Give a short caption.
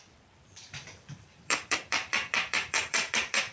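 Edge of a Georgetown flint biface being rubbed with a hand-held abrading stone: several runs of quick, scratchy back-and-forth strokes, with a few sharp single clicks between them. The abrading grinds the edge to prepare the platforms for the next flakes.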